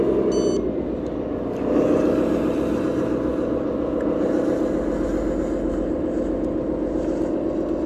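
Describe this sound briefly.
An RC scale Iveco 8x8 truck's sound module playing a diesel engine sound.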